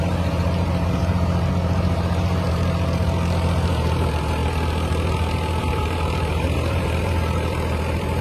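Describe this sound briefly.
Swaraj 855 tractor's three-cylinder diesel engine working steadily under load while it pulls a 9-foot rotavator through the soil, with the rotavator's blades churning the earth.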